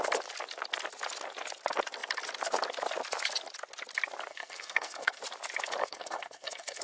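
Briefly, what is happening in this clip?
A wet gill net and its rope being hauled in over the side of a small boat.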